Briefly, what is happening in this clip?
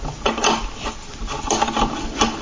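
Small metal clicks and scraping of screws being turned by hand with a screwdriver while an aluminium CNC pedal plate is fitted to an electric unicycle's pedal.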